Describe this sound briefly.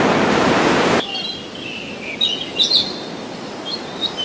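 Outdoor nature ambience edited in segments.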